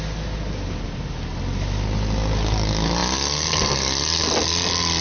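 Off-road vehicle engine running and revving up, getting louder about two seconds in, its pitch wavering, with a hissing rush joining about three seconds in.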